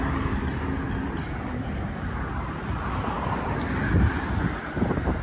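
City street noise with traffic going by, and a loud low thump about three and a half seconds in.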